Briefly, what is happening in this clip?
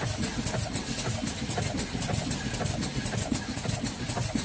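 Sachet packing machine running at about 106 bags a minute: a steady mechanical hum with a fast, even ticking from its moving parts.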